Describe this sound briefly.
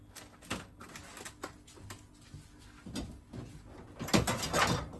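Kitchen work noises: scattered knocks and clatter of a knife, utensils and dishes on a counter.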